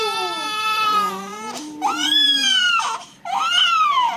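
Newborn baby crying in three long wails, each rising and then falling in pitch, with short breaths between them.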